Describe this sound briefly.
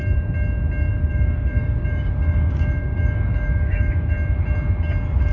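CN freight trains' diesel locomotives and cars rolling with a steady low rumble.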